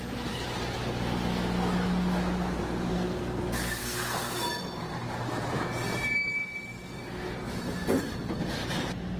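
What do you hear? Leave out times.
Freight cars rolling slowly past at close range, their steel wheels squealing and screeching on the rails over a steady low diesel drone.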